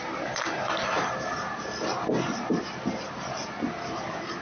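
Marker pen writing on a whiteboard: a few short, faint strokes and light taps, after a single sharp click about half a second in.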